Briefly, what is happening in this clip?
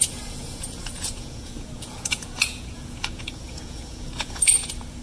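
A handful of faint, scattered clicks and light metallic taps from a hand sewing awl's knurled metal chuck and needle being handled in the fingers.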